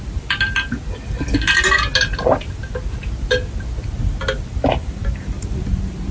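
Drinking from an insulated stainless-steel water bottle: faint gulps and scattered light metallic clinks.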